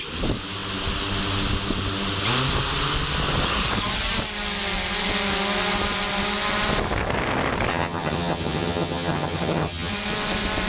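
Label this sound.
drone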